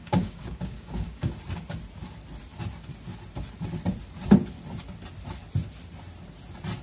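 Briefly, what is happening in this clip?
Salt-bread dough being kneaded by hand on a wooden cutting board: irregular soft thumps and rubbing.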